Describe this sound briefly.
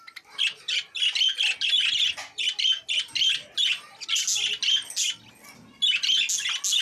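Caged budgerigars chattering and warbling, a fast, dense stream of high chirps with only a few short breaks.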